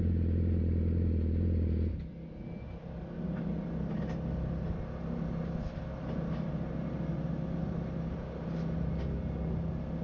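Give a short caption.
Race motorcycle engine idling steadily.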